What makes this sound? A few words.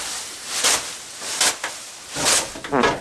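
sauna whisk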